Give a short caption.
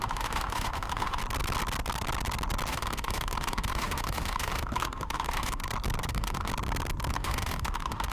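Loud, steady rumble and rattle of a vehicle riding down a gravel dirt track, picked up by a camera mounted on it, with constant clicking and jolting from the rough surface.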